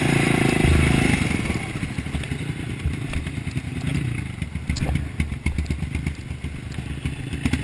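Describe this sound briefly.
Honda ATV engine running at low speed while branches and brush clatter and scrape against the machine.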